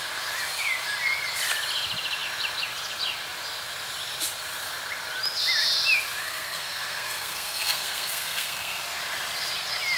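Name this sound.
bird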